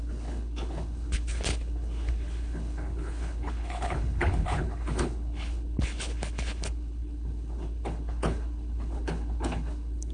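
Hands working among the wiring harness and plastic parts inside a microwave, making scattered small clicks and rattles, with one sharper click about five and a half seconds in, over a steady low hum.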